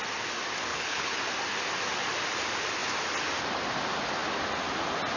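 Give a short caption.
Small waves washing in shallow seawater at the shoreline: a steady, even hiss.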